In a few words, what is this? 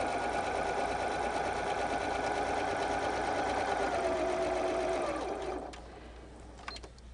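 sewing machine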